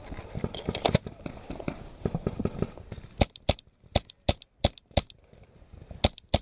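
Magfed paintball marker firing a string of single shots: sharp, short cracks at irregular spacing, a dozen or more, standing out most clearly in the second half.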